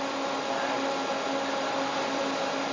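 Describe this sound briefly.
Panasonic CM85C-M SMT chip mounter running: a steady hum of several fixed tones over an even hiss.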